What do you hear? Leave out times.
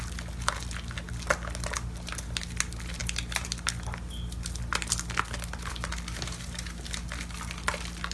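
Lathered hands rubbing a bar of Tone cocoa butter soap: wet squishing of the foam with dense, fine crackling throughout, over a steady low hum.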